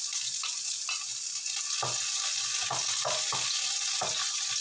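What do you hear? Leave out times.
Oil sizzling in a nonstick frying pan where beef slices and chopped shallot and garlic are frying, with a wooden spatula scraping and knocking against the pan.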